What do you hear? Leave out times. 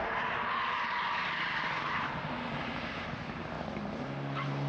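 BMW 328 (E36) straight-six engine revving up and down as the car drifts.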